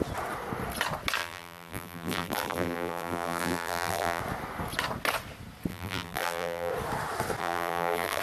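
Skateboard wheels rolling on concrete, broken by about a dozen sharp clacks as the board's tail, nose and wheels strike a low concrete ledge and the ground during stall tricks.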